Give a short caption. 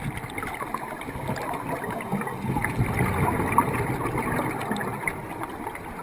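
Scuba regulator exhalations heard underwater.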